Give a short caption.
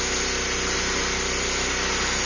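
Gas pressure washer's engine running steadily.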